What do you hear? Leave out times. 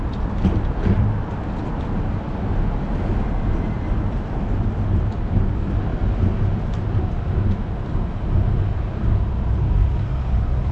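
Street traffic, cars passing on a city road, heard from a moving bicycle over a steady low rumble.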